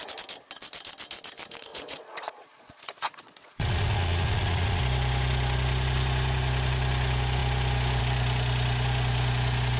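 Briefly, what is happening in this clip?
A socket ratchet clicking in quick runs as exhaust clamp nuts are tightened.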